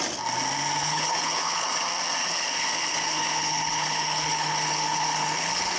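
Electric kitchen blender switched on with a click, its motor spinning up within about half a second and then running steadily as it blends an egg, vinegar and oil mixture into mayonnaise.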